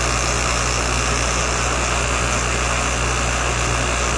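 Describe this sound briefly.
Condensate pump in a fan coil unit running with a steady hum and chatter, drawing air as its inlet filter runs nearly dry.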